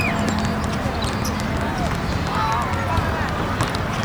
New Taipei City, Taiwan - Evening in the park
Dog, kids, basketball, Traffic Noise, Rode NT4+Zoom H4n